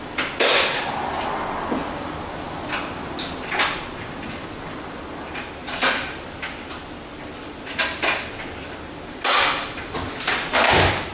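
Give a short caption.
Irregular clicks and knocks of kitchen handling: hand-mixer whisk beaters being fitted and a small almond-flavouring bottle being handled, with the mixer not running. About a dozen sharp clicks.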